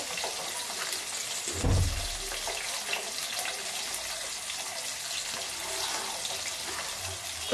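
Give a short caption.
Potato cubes frying in plenty of oil in a steel pan, a steady sizzle.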